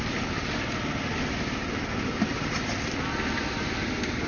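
A small engine running steadily, driving machinery for a concrete pour, with a single light knock about two and a half seconds in.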